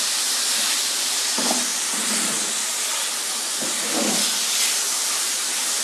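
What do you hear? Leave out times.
Diced chicken sizzling in oil in a non-stick frying pan, a steady hiss.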